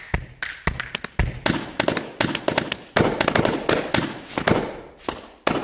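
Sampled body percussion from ProjectSAM's True Strike library played back: a quick, uneven run of hand claps, finger snaps and similar body hits, about three a second, each with a short room tail.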